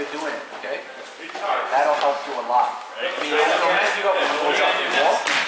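Voices of players talking in a gym, with a sharp slap of a volleyball being hit near the end and a fainter hit about midway.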